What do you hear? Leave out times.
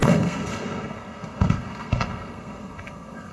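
Aerial firework shells bursting.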